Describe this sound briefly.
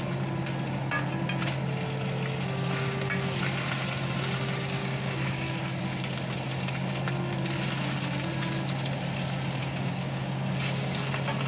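Marinated beef slices sizzling in hot oil in a stainless-steel frying pan.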